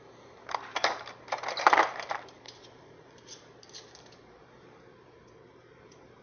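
Metal serving utensils clinking and scraping against cookware as food is scooped out of the pots and pans: a clatter right at the start, a second run of clinks between about a half and two seconds in, then a few light clicks.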